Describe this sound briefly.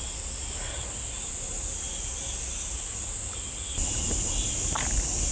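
Steady high-pitched chorus of insects in the evening, with faint repeated chirps underneath.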